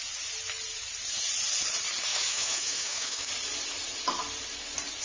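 Potatoes and spice paste in hot mustard oil sizzling steadily in a kadai as water goes in, with a metal spatula stirring. One sharp knock of the spatula against the pan comes about four seconds in.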